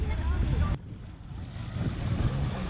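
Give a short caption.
Wind rumbling on the microphone over surf.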